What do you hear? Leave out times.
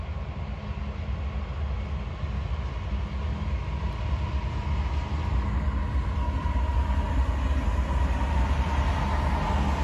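Diesel locomotives leading a BNSF freight train approaching and passing close by.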